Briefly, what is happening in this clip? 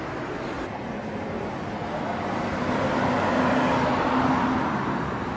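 A road vehicle passing by.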